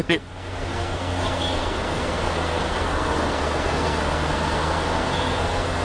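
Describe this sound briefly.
Kawasaki Ninja ZX-10R's inline-four engine running steadily on its stock exhaust as the bike gathers speed.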